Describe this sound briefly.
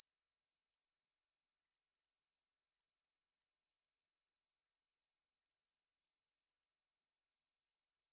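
A steady, high-pitched pure sine-wave test tone at 11,082 Hz, with no change in pitch or loudness.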